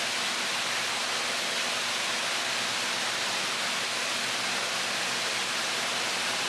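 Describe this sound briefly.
A steady, unchanging hiss with a faint low hum beneath it, and nothing standing out from it.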